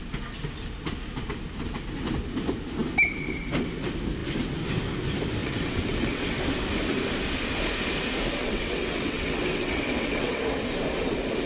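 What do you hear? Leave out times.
Locomotive-hauled passenger train passing close by, its wheels rumbling and clattering over rail joints.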